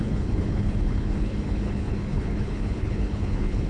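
Motorcycle riding at about 60 km/h, picked up by a lavalier mic in a helmet: steady wind rumble with a steady engine hum underneath.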